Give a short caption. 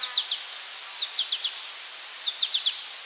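Insect chorus: a steady high-pitched buzz and a pulsing trill.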